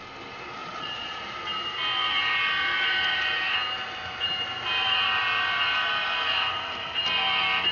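HO-scale model diesel locomotive's onboard sound system blowing its horn in long blasts, a chord of several tones, growing louder as the locomotive approaches.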